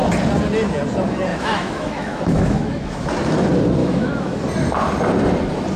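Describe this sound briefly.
Bowling alley din: bowling balls thudding onto the lanes and crashing into pins, a string of sharp knocks spread through the stretch, over steady background chatter of people in a large hall.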